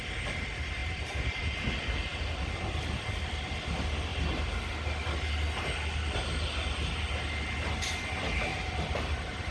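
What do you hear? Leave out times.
ICF passenger coach of an Indian Railways express running along the track, heard through an open window: a steady low rumble with wheel and track noise and scattered clicks from the rails.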